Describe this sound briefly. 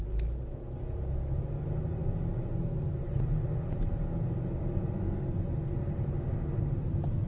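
Cabin sound of a BMW X5 xDrive30d's 3.0-litre straight-six turbodiesel pulling at about 1,000 rpm in Drive, with a steady low rumble of the moving vehicle over rough ground and a few light clicks.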